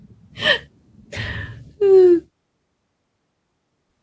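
A person's short vocal sounds: a gasp, a breathy sigh and a brief voiced sound falling in pitch, all within the first two and a half seconds, then dead silence.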